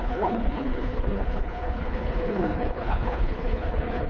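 Freight train hauled by a JR Freight EF510 electric locomotive, approaching at low speed: a steady low rumble with a faint steady whine above it.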